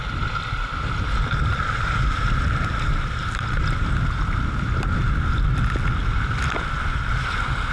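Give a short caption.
River rapids rushing and splashing around a kayak's bow and paddle blades as it paddles through whitewater, with wind rumbling on the microphone. A few sharp clicks stand out over the steady water noise.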